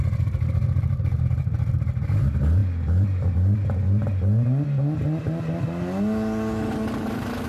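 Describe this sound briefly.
VW Gol drag car's engine idling with a low rumble.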